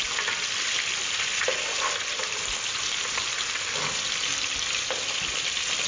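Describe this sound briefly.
Seasoned fish steaks frying in hot oil in a nonstick pan: a steady sizzle, with small pops and clicks scattered through it.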